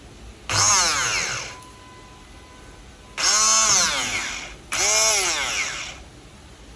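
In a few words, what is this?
hand blender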